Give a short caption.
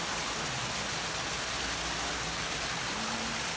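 Waterfall pouring down rocks and splashing into a pool, a steady rushing hiss.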